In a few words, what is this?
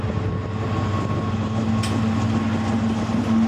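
diesel locomotive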